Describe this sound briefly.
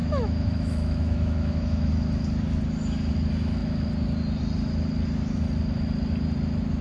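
A steady low hum.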